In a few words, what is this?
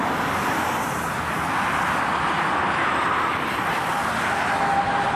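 road traffic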